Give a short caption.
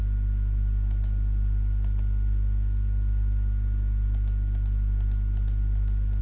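Steady low electrical mains hum on the recording.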